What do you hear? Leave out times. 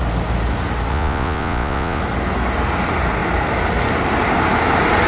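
A Suzuki SUV coming up the road.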